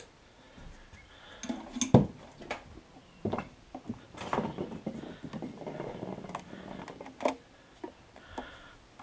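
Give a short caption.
Handling noise from working on a fishing cart: irregular knocks, clatter and scraping as its aluminium frame and balloon-tyred wheels are moved about.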